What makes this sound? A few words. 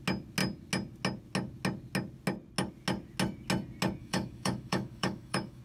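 hammer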